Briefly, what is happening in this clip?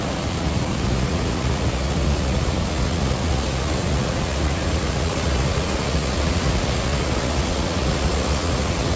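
Waterfall pouring into a rocky gorge and churning through whitewater below: a steady rush of falling water that does not change.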